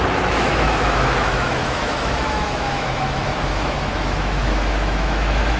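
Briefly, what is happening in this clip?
City street traffic with diesel bus and other vehicle engines running.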